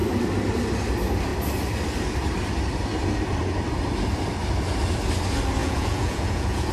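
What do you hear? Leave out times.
Freight train of covered goods wagons passing close by at speed.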